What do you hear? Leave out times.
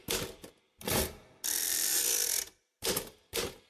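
Typing: a run of sharp, irregular keystrokes.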